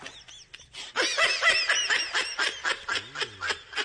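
A person laughing: a long run of short, quick bursts that slow and fade, then cut off suddenly near the end.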